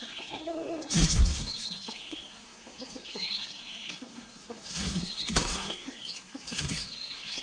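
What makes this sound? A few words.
bulbul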